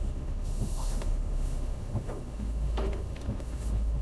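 Off-road vehicle engine running low and steady while crawling over a rough trail, with a few scattered knocks and clicks. Brush and branches scrape briefly along the body several times.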